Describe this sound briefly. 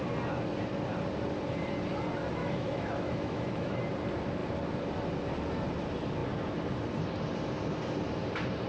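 Cabin noise inside a Gillig BRT clean diesel bus underway: the diesel engine and road noise run steadily with a constant hum.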